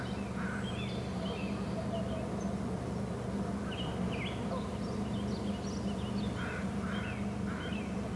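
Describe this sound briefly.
Birds calling.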